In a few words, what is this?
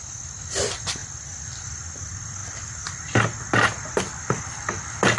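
floor jack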